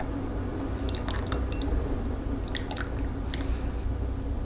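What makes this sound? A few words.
spoon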